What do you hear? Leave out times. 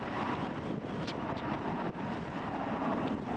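Jet engines of an Airbus A321neo rolling along the runway, a steady rushing noise mixed with wind buffeting the microphone.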